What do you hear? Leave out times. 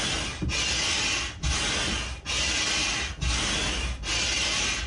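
Hand air pump being worked steadily, about seven strokes, each one a rush of air with a light thump at the turn of the stroke, pushing air into an inflatable dinosaur sprinkler.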